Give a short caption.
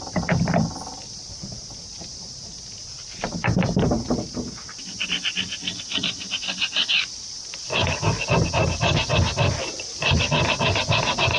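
Metal knocks and rapid runs of tapping and rattling from work on a mower gearbox's output shaft, as the bearing ring and collar are driven further on to take up slack in the roller bearing.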